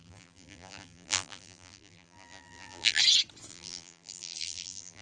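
Macaques calling: a short pitched call, then loud, harsh, high screeches about halfway through and again near the end, with a sharp click about a second in.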